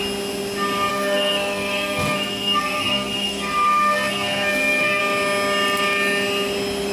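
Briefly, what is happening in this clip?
Haas EC-400 horizontal machining center cutting metal: a steady machine whine and hum.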